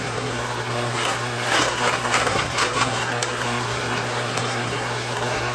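Wooden chopsticks clicking and scraping against a frying pan while stirring dried baby anchovies into kelp, a few light clicks close together from about a half to three seconds in. A steady low hum runs underneath.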